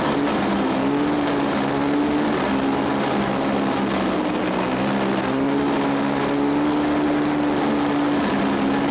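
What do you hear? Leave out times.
Polaris Indy 500 snowmobile's two-stroke engine under way.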